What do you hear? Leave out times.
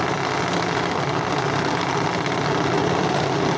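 Junior dragsters' small single-cylinder engines running continuously.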